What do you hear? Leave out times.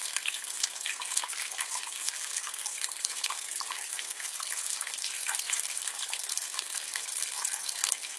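Rainwater running and dripping in a rain gutter: a steady, dense patter of small drops over a constant trickle.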